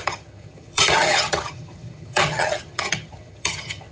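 A spoon stirring cooked rice in a metal pot. There are four strokes, about a second apart, each starting with a sharp knock of the spoon against the pot and followed by a short scrape through the rice.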